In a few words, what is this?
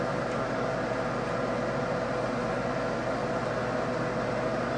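hum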